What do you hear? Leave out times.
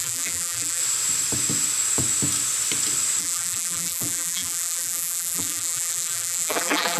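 Steady hiss of compressed air escaping from a pressurised pneumatic rack-and-pinion actuator, with small metallic clicks of a wrench and hex key on its stop bolts.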